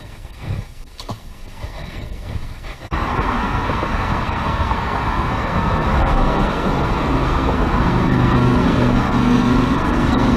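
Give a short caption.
Steady road-traffic rumble from vehicles crossing a bridge overhead.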